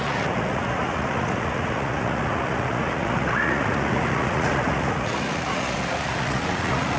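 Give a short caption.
Steady street traffic noise from passing motorbikes and cars, with people's voices mixed in.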